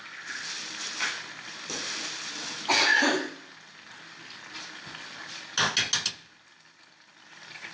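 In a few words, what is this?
cough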